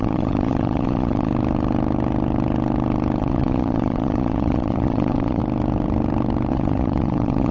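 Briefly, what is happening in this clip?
Harley-Davidson Forty-Eight's air-cooled 1200 cc V-twin running through a Vance & Hines aftermarket exhaust, holding one steady engine speed with no revving. The exhaust note is loud and even, with an unchanging pitch.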